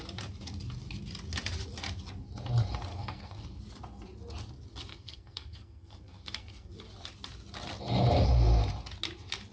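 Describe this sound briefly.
Origami paper being folded and creased by hand: soft rustling and crackling with scattered light taps.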